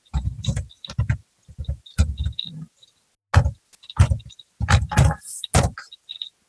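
Computer keyboard typing: a dozen or so irregular keystrokes, the last and loudest ones about five to six seconds in, then it stops.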